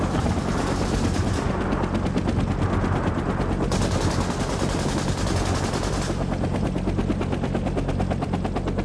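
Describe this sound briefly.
Super 8 film projector running.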